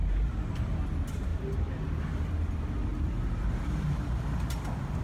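Street ambience: a steady low rumble of traffic, with two sharp clicks, one about a second in and one near the end.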